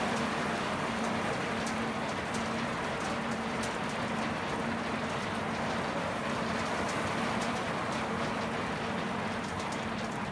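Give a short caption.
A load of harvested olives pouring off a tipping trailer into a concrete reception hopper: a steady rush of pattering like heavy rain.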